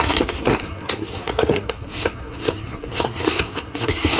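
Papers and a plastic pouch rustling as a hand rummages through a stack of sheets inside it: irregular crinkles and flicks.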